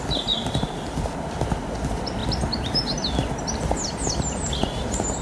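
Soft rhythmic thuds of feet landing on grass as a man does mountain climbers, alternating legs. Small birds chirp in a quick run of short calls in the middle.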